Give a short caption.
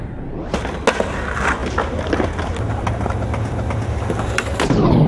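Skateboard wheels rolling over concrete, with a few sharp clacks of boards popping and landing.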